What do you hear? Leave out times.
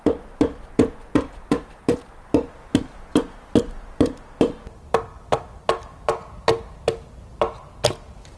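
Axe chopping into a wooden log. First come a few separate heavy chops and knocks.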